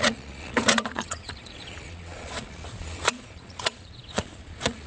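Irregular knocks and clicks of a tube-shaped eel trap being handled against a plastic bucket as the eels are emptied out of it, about a dozen sharp taps in all, a quick cluster of them about half a second in.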